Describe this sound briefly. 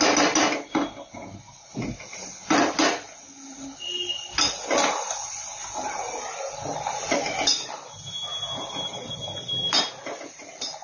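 Metal perforated skimmer clinking and scraping against a metal kadhai while namak pare deep-fry in hot oil, the oil sizzling steadily underneath.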